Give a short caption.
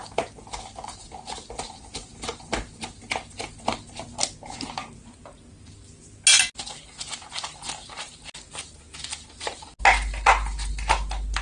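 Small precision screwdriver backing screws out of a Logitech Marble Mouse's plastic underside: quick faint clicks and ticks of the bit and screws, with a few louder plastic clacks as the mouse and tool are handled.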